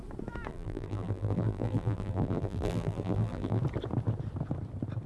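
Hooves of several horses galloping over grassy ground: a rapid, uneven drumming of hoofbeats that builds through the middle, with one sharp crack about three seconds in.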